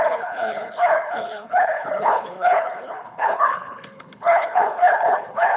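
Dogs barking in a shelter kennel block, about ten barks coming one or two a second.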